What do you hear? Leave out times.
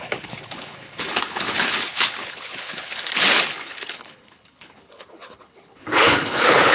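Dry palm-leaf thatch rustling and crackling as bundles of it are handled and dropped onto a pile. A pause follows.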